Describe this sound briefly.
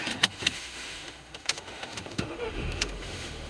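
Car sounds: a run of sharp clicks and knocks.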